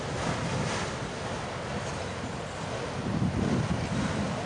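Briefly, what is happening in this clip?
Autorack freight cars rolling past: a steady rumble of steel wheels on rail that swells and eases, with some wind on the microphone.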